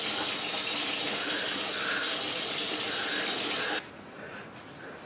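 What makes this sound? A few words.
faucet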